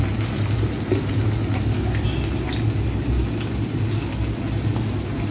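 Sliced onions and ginger-garlic paste sizzling in oil in a nonstick wok over a gas flame: a steady frying hiss with small scattered crackles.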